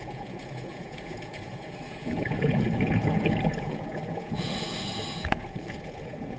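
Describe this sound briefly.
Scuba breathing through a regulator underwater.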